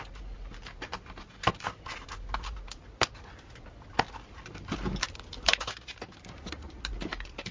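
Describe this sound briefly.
Stiff plastic blister pack being cut and pulled open by hand: an irregular string of sharp plastic clicks, crackles and snaps.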